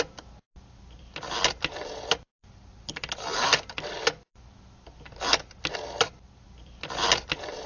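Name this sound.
rotary phone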